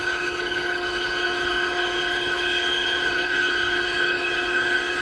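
Sustained drone of several steady held tones, slowly growing louder: a horror-film score.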